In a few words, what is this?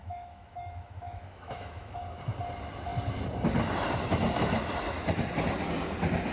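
train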